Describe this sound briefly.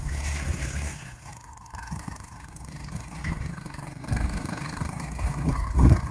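Motorcycle engine of a bike converted into a mini tractor, running under load as it pulls a tined cultivator through the soil between crop rows, with clattering from the rig.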